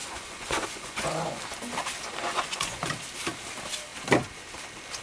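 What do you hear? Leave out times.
Alaskan Malamute puppies scuffling in play on a wooden porch: paws and claws patter and scrape on the boards and bedding in irregular clicks and knocks.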